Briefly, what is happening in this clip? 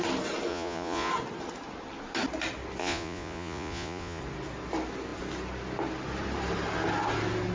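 Steel spoon stirring a thick milky mixture in a metal pan, clinking and knocking against the pan at irregular intervals.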